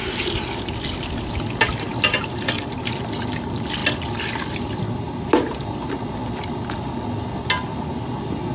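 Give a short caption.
Water pouring and splashing into an aluminium cooking pot of browned pigeon and tomato masala, a steady pour filling the pot. It is punctuated by a few sharp clinks of a metal slotted spatula against the pot.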